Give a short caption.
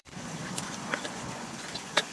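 A kitchen knife chopping cooked apple snail meat on a wooden cutting board.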